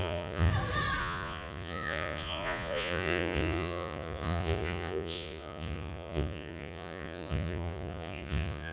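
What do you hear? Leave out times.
A basketball bouncing and dribbling on a hardwood gym floor, sharp repeated thuds that echo in a large hall.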